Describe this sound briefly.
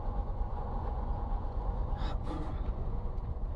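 Ural timber truck's YaMZ-238 V8 diesel running steadily.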